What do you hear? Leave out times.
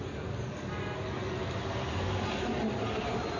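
Vehicle engines running steadily.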